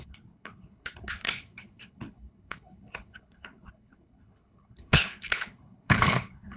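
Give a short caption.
Scissors cutting into and cracking a hard clear plastic case.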